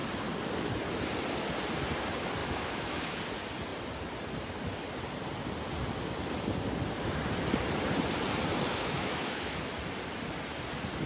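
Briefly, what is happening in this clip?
Small surf breaking and washing up a sandy beach: a continuous rush of water that swells and eases as each wave breaks and runs up the sand. Wind buffets the microphone now and then with a low rumble.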